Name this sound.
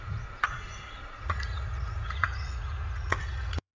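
clicks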